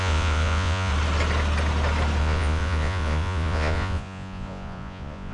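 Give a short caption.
Heavy vehicle engine running with a steady low rumble.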